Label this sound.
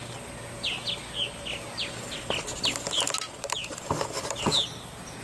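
motorcycle engine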